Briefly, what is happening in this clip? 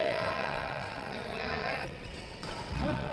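Doubles badminton rally in an echoing hall: racket strikes on the shuttlecock and players' shoes on the court.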